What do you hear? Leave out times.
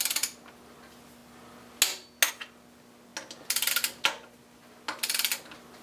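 Torque wrench ratcheting in short bursts, with sharp metallic clicks, as the oil pump's bolts are tightened down to the set torque. The bursts come about a dozen times, with short pauses between.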